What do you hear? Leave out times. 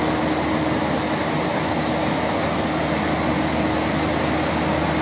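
Muddy floodwater rushing through a street: a steady, even rushing noise with a low steady hum under it.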